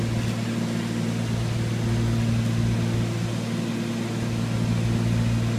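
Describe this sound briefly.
Steady drone of a light plane's engine and propeller heard from inside the cabin in cruise, a deep even hum over a rushing noise that swells and eases slightly now and then.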